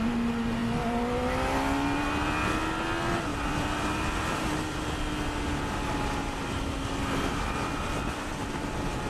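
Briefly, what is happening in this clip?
Yamaha YZF-R6 sport bike's 600cc inline-four engine running under a loud, steady rush of riding wind.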